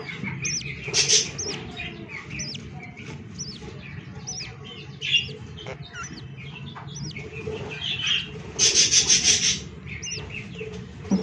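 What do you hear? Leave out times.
Budgerigars chirping and chattering: many short, quick chirps throughout.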